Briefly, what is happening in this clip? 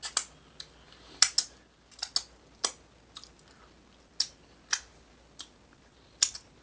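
Close-miked mouth sounds of eating chili.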